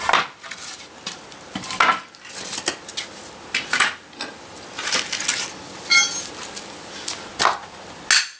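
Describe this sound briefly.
Claw hammer striking EPAL pallet base boards and spacer blocks to knock them apart: sharp knocks and clinks.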